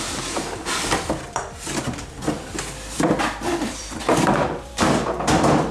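Corrugated cardboard boxes scraping and sliding against each other as a tightly fitting inner box is pulled out of its outer shipping box, with several knocks and thumps of cardboard on the counter.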